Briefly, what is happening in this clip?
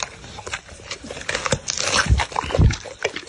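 A sow chewing melon held to her mouth: wet, irregular chomping and crunching, with a few louder bites along the way.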